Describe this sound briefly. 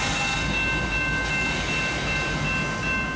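Freight train cars rolling past a railroad grade crossing with a steady rumble that slowly fades.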